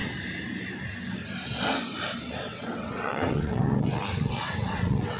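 Factory machinery running: a steady hiss over a low hum.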